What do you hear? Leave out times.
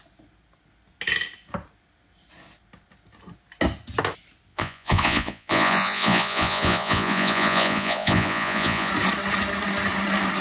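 A string of separate short knocks and taps from kitchen work at a bowl.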